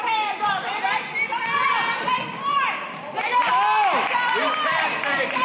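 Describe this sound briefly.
A basketball bouncing on a hardwood gym floor during play, as a run of short knocks, under shouting voices of players and spectators throughout.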